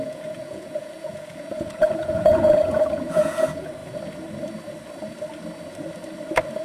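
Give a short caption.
Scuba breathing heard under water.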